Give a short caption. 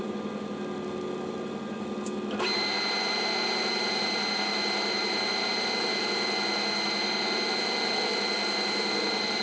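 Metal lathe turning a welded exhaust merge collector in its chuck.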